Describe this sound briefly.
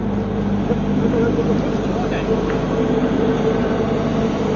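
Large diesel bus engine running steadily close by, a constant low drone.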